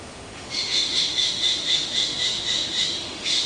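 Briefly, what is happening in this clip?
Birds singing.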